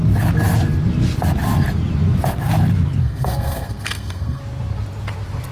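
Kitchen knife cutting through squid on a wooden chopping board, with a few sharp knocks of the blade against the board.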